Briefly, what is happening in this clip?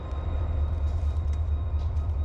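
Diesel locomotive moving slowly past, its engine running with a steady low hum, with thin high-pitched wheel squeal and scattered sharp clicks from the wheels on the track.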